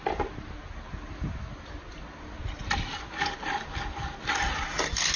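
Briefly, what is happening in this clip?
Small plastic toy car being pushed across a wooden board.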